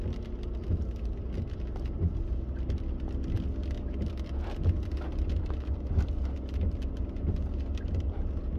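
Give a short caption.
Cabin sound of a Jeep Cherokee Trailhawk driving slowly on a wet dirt road: a steady low engine and tyre rumble with a faint hum, and rain pattering on the body and windshield as many small ticks.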